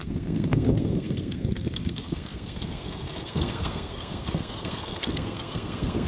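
Burning reeds and dry brush crackling, with irregular small pops and clicks, over a steady rumble of wind buffeting the microphone.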